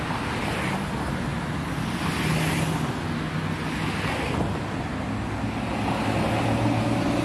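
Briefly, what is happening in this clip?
Road traffic on a city street: cars running and passing, a steady engine hum and tyre noise.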